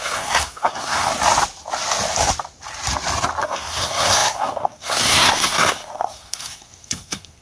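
A red plastic berry-picking rake combing through bilberry bushes: leaves and twigs rustle and swish in repeated strokes. The rustling stops about six seconds in, followed by a few sharp clicks.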